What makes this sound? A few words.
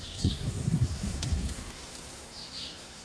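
bird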